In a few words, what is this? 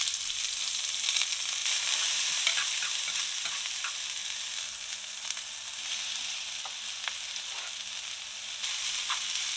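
frying food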